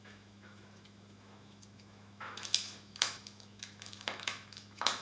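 Crinkling and sharp crackles of a Kinder Joy egg's foil seal and plastic shell being handled and peeled open by hand, starting about halfway through after a quiet start.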